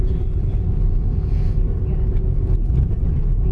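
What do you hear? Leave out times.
Steady cabin noise of an Airbus A330-200 on the ground with engines running: a continuous low rumble with a steady engine hum over it.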